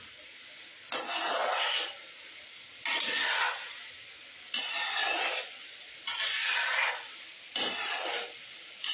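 Perforated metal slotted spoon scraping around the inside of an iron kadhai in hot ghee while turning frying gulab jamun: six strokes about every second and a half, each a click followed by a rasping swish.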